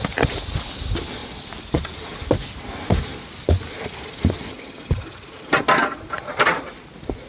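Footsteps at an unhurried walking pace, a short knock roughly every half second to second, with some rustling near the end over a steady high hiss.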